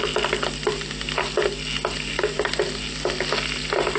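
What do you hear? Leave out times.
Electric 2-litre kitchen kettle heating water.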